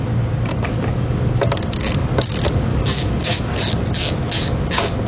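Socket ratchet on a long extension clicking in short, regular back-swings, about two to three a second, as it tightens the ground-wire bolt onto a motorcycle battery terminal. A few light clicks come first.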